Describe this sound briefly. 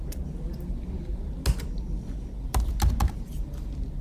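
Typing on a computer keyboard: scattered keystrokes.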